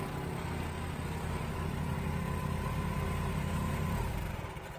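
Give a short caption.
Wood-Mizer LX55 portable band sawmill running loud and steady as its blade cuts a slab from a cypress log.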